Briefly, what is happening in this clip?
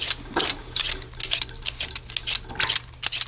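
A kitchen knife clicking against a cutting board in quick, uneven strokes, as a purple carrot is cut.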